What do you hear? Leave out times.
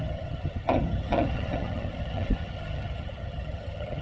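Pool water heard through an underwater camera: a muffled wash of water with scattered knocks and clicks and a faint steady hum.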